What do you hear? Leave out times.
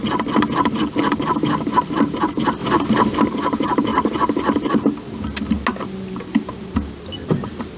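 Floor pump inflating a tubeless mountain-bike tyre: a long run of quick, even pump strokes, with a few separate clicks and knocks before it starts.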